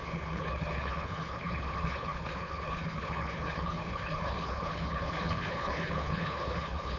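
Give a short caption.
Gotway MSP electric unicycle riding at speed.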